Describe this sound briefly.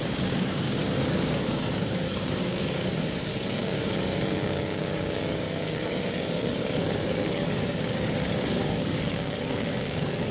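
Several riding lawn mower engines running together while the mowers drive: a steady, loud mix of small engines at slightly different pitches.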